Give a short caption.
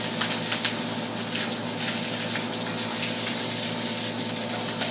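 Fried rice patties sizzling steadily in a lightly oiled double-sided Happycall pan over a gas flame, browning. Occasional light clicks come from a utensil against the pan.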